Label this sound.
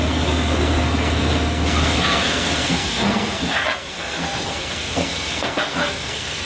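steam locomotive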